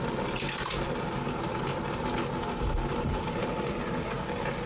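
Canned diced tomatoes being poured and scraped with a silicone spatula into a stainless steel pot, a wet, squishing slide. A brief cluster of clicks from the spatula against the can comes a little under a second in, and two soft thumps come around three seconds in.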